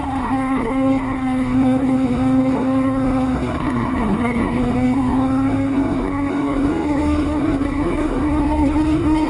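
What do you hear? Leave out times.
600 cc racing motorcycle engine at speed on a circuit.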